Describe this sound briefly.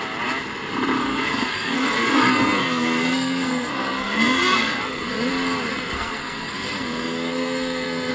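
Dirt bike engine revving up and down again and again as the rider works the bike up a rocky climb.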